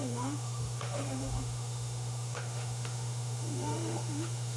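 Vienna sausage pieces sizzling in tomato sauce and sofrito in a metal pot while a metal spoon stirs them, the spoon clicking against the pot twice. A steady low hum runs underneath.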